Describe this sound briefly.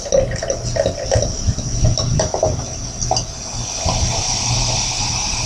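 Carbonated cider poured from a bottle into a glass, glugging and splashing irregularly.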